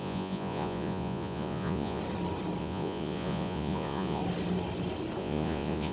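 Steady low rumble of vehicles with a constant low hum underneath.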